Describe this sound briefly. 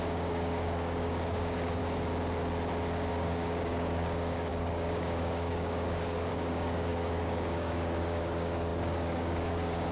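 A small single-engine high-wing airplane's engine and propeller drone, heard loud inside the cabin in cruising flight, with a haze of wind and airflow noise. The note holds steady.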